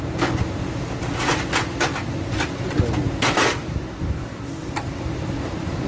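Irregular sharp clicks and knocks, about eight in all and loudest around the middle, over a steady low hum.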